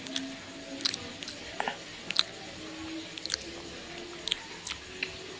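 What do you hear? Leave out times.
Close-miked chewing of soft, sticky sapin-sapin (layered glutinous rice cake).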